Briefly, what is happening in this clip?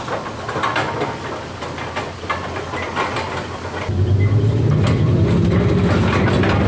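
Pickup truck towing an empty steel flatbed trailer over a rough dirt track: light clattering and rattling.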